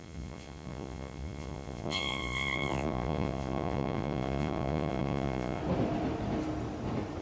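A young orange-and-white cat gives one drawn-out, high meow about two seconds in, the cry of a former stray wanting to be let outside. Just after it, a low rumbling noise sets in and carries on.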